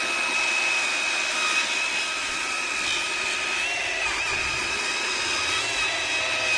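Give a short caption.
Battery-powered STIHL top-handle chainsaw running at full speed and cutting through a log, a steady high whine that dips slightly in pitch as the chain bites.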